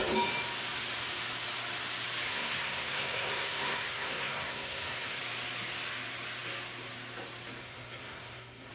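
Chopped fresh tomatoes sizzling loudly in a hot skillet of olive oil and browning garlic as they are stirred, the tomatoes' juice spitting in the hot oil. The sizzle dies down over the last few seconds as the liquid settles.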